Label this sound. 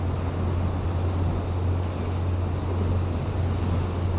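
surf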